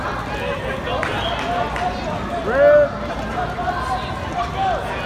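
Spectators' voices at a wrestling match, several people calling out at once, with one loud shout about two and a half seconds in.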